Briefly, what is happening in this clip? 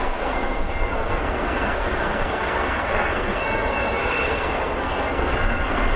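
VIA Rail passenger train of LRC coaches pulling away from the station.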